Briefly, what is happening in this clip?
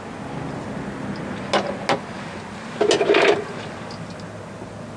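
Art markers knocking and clattering on a wooden desk as they are put down and picked up, with marker caps clicking. There are a few light clicks.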